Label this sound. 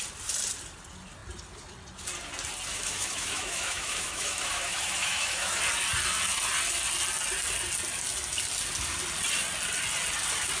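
garden hose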